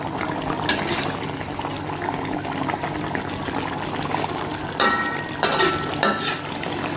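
Thick soy-sauce stew of beef liver bubbling steadily in a pan as its sauce reduces down, with a spatula stirring through it. Sharp knocks of the spatula against the pan come once about half a second in and three times a little past halfway.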